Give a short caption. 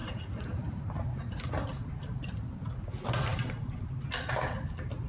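Small screwdriver scraping and clicking along the groove of a wooden beehive frame, prising out old wax, in irregular strokes with a few louder scrapes.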